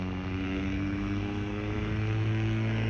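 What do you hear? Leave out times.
Pulling pickup truck's engine running hard under load as it drags a weight sled down the track. Its pitch climbs slowly and steadily.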